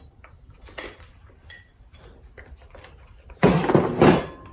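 Small metal suspension hardware being handled on a table: light clicks and clinks, then about three and a half seconds in a louder clatter of parts and packaging with one sharp metal clink.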